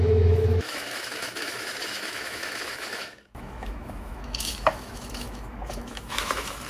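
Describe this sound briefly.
Silicone spatula stirring and scraping crumbly cookie dough with chopped pistachios in a glass mixing bowl, in irregular bursts of gritty rustling and scraping.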